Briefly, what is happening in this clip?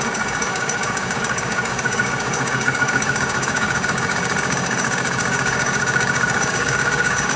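Colchester Student lathe running steadily while its tool takes a facing cut across a large spinning metal disc.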